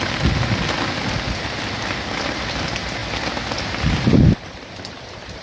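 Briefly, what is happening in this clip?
Steady rain falling, an even hiss of drops.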